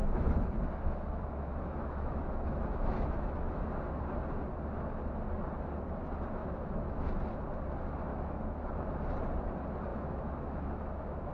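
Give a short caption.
Steady drone of a Scania coach's engine and tyres from inside the cab while cruising at highway speed, with a deep rumble underneath. A few brief knocks stand out.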